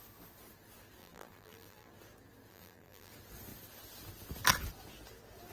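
Soft rustling of a fabric garment being lifted and shaken out, with one sharp knock a little under four and a half seconds in.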